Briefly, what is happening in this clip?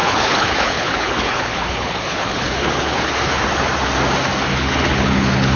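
Small waves washing over rocks at the shoreline: a steady hiss of surf.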